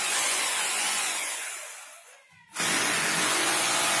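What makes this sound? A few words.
power drill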